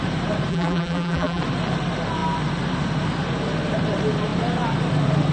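Outdoor street ambience: a steady low hum of traffic with faint distant voices.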